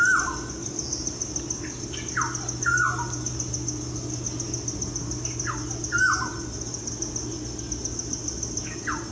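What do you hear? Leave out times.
Birds calling.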